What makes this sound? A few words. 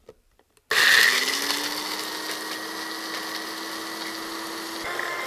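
blender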